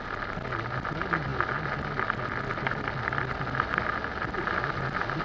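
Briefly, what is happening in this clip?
Heavy rain hitting a moving car's windshield and roof in a dense patter, over the hiss of tyres on a soaked road and the car's low running drone.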